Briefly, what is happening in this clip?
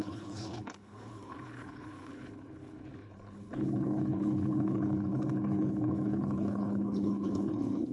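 Benchtop drill press motor running with a steady pitched hum while drilling holes in a copper busbar bar. It is switched off and on several times.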